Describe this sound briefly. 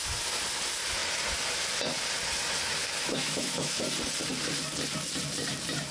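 Food sizzling loudly as it is stir-fried in a hot wok, with a metal ladle scraping and knocking against the pan again and again.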